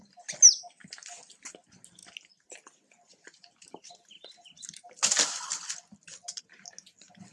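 Two short, high-pitched animal squeaks falling in pitch, one at the very start and one just under a second later. A brief rustling scrape follows about four and a half seconds in.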